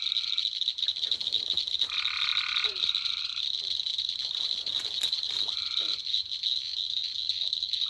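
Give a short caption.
A chorus of pond frogs.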